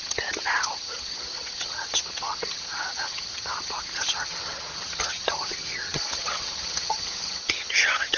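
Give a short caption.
A man whispering in short stretches over a steady high-pitched hiss.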